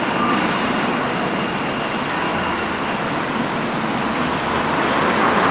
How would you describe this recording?
On Friday, September 9, 2022, at 12:00 pm, various church bells across the UK sounded off in tribute to the death of Her Late Majesty Queen Elizabeth ll, following her passing on September 8th, 2022. The recording took place on the front lawn of the Lanyon Building, the main building of Queen’s University Belfast, which also brought its main flag down to half-mast position. Sounds of daily life can be heard, ranging from cyclists, pedestrians, motor and emergency vehicles, birds, pedestrian crossings, and other local sounds in the area. The Church Bells were subtle and found gaps in the environmental soundscape to emerge and be heard. Each varied in duration, loudness, and placement in the listening experience. The bells mark a time of respect, change, and remembrance after a 70-year reign from the late Queen.